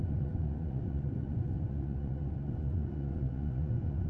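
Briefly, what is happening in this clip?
Cabin noise of a Boeing 737-900ER on final approach: steady engine and airflow rush with faint steady whine tones.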